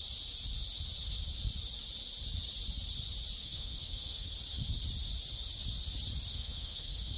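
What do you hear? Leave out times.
Cicadas buzzing in a chorus.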